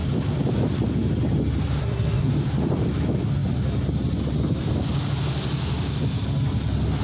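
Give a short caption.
Fishing boat's engine running at a steady pace, with a constant rushing hiss over it.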